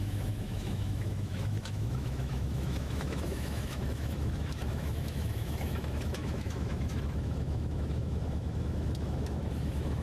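Swamp buggy engine running steadily as the buggy drives through brush, a continuous low drone whose pitch drops about one and a half seconds in. Scattered clicks and rattles come over the top of it.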